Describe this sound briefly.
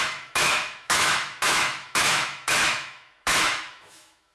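Wooden mallet beating a sheet-metal gas-tank panel against a steel welding table.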